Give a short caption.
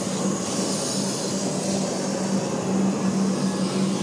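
Melbourne Metro electric suburban train running past along the platform: a steady rolling rumble of wheels on the rails with a constant low hum.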